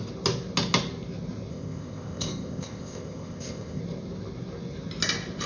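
Light clinks and knocks of dishes and utensils being handled around a hotpot: a quick cluster about half a second in, a couple of single ones, and two more near the end, over a low steady hum.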